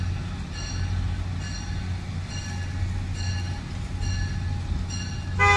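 MBTA commuter rail train rumbling low as it approaches, with a faint high ding repeating a little under once a second. Near the end the train's horn starts, a loud chord of several tones, sounded as a warning to track workers on the line.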